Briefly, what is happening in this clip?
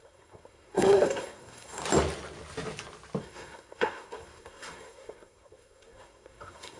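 Footsteps and scuffs on rubble and debris, with a few louder knocks and scrapes.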